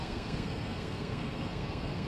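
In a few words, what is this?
industrial machinery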